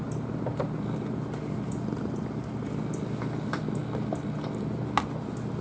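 Kittens wrestling on a wooden floor against a carpeted cat tree: scattered small ticks and scuffs of paws and claws, with one sharper click about five seconds in, over a steady low hum.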